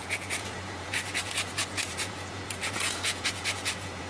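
Hand-held lemon zester scraping over lemon peel in short rasping strokes, about four a second, over a low steady hum.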